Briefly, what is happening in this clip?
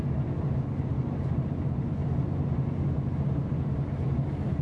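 Steady low drone of a ship's engine with a constant hum, over a hiss of wind and sea.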